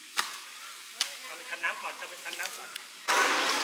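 Hand hoes chopping into loose soil: two sharp strikes about half a second and just over a second in, with a few softer scrapes after them. Near the end a much louder steady noise sets in suddenly.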